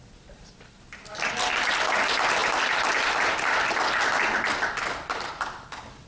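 A small audience applauding, starting just over a second in and fading away after about four seconds.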